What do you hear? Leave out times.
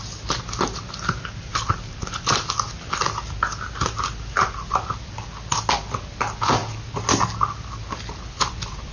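Slime being squeezed and pulled apart by hand: faint sticky squelches and crackling clicks.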